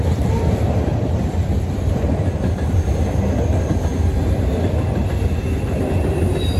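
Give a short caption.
Loaded coal hopper cars of a freight train rolling past close by: a loud, steady rumble of steel wheels on rail, with brief high-pitched wheel squeals now and then.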